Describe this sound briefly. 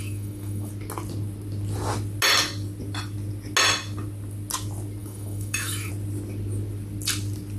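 Cutlery clinking and scraping against dishes as someone eats: a scattered run of sharp clicks, with a few louder pairs of strikes.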